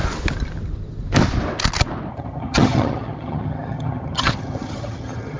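Two shotgun shots about a second and a half apart, each a sharp crack with a short echoing tail. A few quick clicks come between the shots, and a softer knock follows about a second and a half after the second shot.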